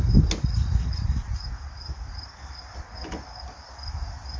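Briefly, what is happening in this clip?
Crickets chirping steadily in the background in a fast pulsing trill.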